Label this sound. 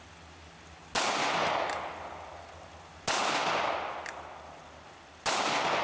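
revolver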